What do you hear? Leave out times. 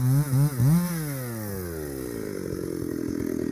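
Two-stroke chainsaw working on a log, revved hard with its pitch repeatedly dipping and recovering.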